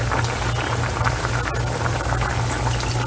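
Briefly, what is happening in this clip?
Soup simmering and bubbling in a stainless steel pot on a gas stove: a steady fine crackle.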